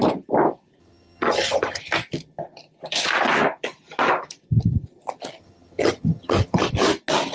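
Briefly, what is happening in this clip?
Paper label wrapping being torn and pulled off a rolled yoga mat, crinkling and rustling in irregular bursts with a few dull handling thuds.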